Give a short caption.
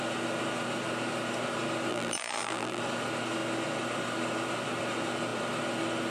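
Steady machine-shop hum with several fixed tones, a fan or idle machinery running.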